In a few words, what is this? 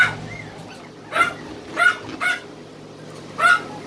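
dog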